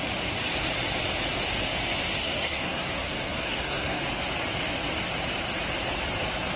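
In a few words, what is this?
ambient noise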